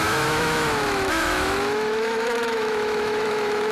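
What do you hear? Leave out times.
Brushless motors and propellers of a 250-size FPV mini quadcopter running loudly, heard from its onboard camera, the pitch rising and falling with the throttle.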